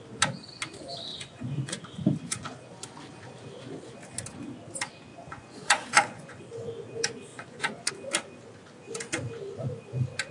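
Ratchet of a torque wrench clicking in short, irregular runs of single clicks as the crankshaft position sensor bolts are tightened to 8.5 newton meters.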